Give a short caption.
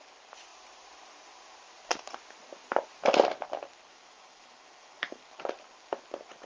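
Handling noise: small rubber erasers being picked up, shuffled and set down among others on a fabric blanket, heard as scattered clicks and rustles.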